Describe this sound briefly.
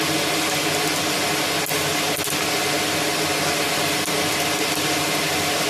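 Scattered small metallic clicks and taps from a hair trimmer's blade set being handled and screwed back on with a small screwdriver.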